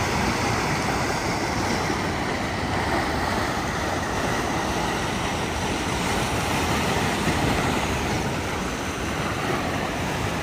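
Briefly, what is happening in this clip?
Sea waves washing and wind, a steady rush that never breaks.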